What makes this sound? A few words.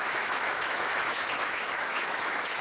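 applause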